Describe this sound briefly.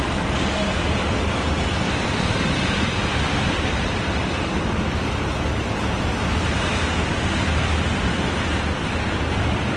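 Busy street traffic: a steady mix of idling and passing road vehicles, with a continuous low engine drone.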